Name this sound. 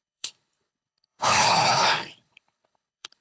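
sigh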